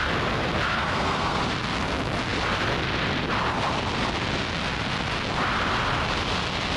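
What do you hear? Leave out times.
Freefall wind rushing over a skydiver's helmet or body-mounted camera microphone.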